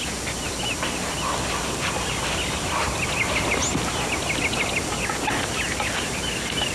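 Coatis chirping: many short, high squeaky chirps, growing busier about three seconds in.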